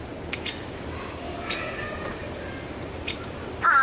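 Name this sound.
corvid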